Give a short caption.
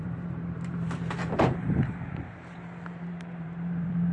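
Idling vehicle engine, a steady low hum.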